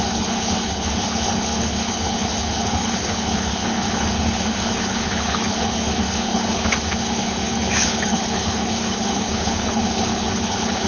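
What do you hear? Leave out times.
Myford ML7 lathe running steadily at about 400 rpm while a cobalt drill in the tailstock bores through a hardened tool-steel collet chuck holder. There is a steady machine hum with a steady high-pitched whine over it.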